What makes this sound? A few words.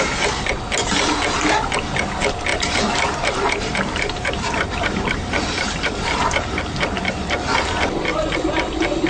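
tapping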